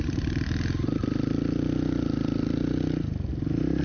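Kawasaki KLX 140L dirt bike's single-cylinder four-stroke engine running under throttle as it is ridden, easing off briefly about three seconds in and then pulling again.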